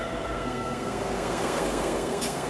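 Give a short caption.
Diesel locomotives of a Norfolk Southern freight train run with a steady low drone as the train approaches.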